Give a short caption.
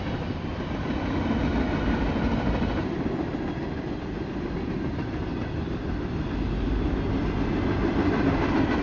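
Norfolk Southern diesel freight train at a grade crossing: two horn blasts.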